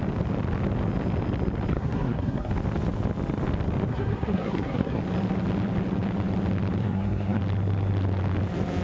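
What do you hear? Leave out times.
DJI Phantom 2 quadcopter's motors and propellers buzzing steadily in flight, heard from the camera riding on the drone, with wind rushing over the microphone.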